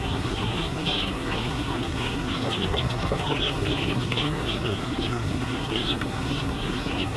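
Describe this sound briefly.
Newly hatched ducklings peeping: many short, high chirps overlapping without pause.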